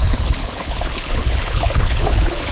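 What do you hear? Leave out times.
Water from a small brook trickling down a stone terrace wall and running along the ditch below: a steady splashing trickle.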